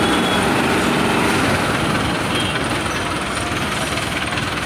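A motor vehicle engine running steadily, with a low hum that fades about one and a half seconds in, leaving a steady rumble.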